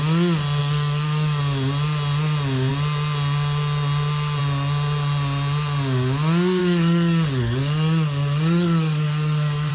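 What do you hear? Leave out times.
Stihl MS 362 two-stroke chainsaw with a 28-inch bar running at full throttle as it cuts through a log, its pitch wavering with the load.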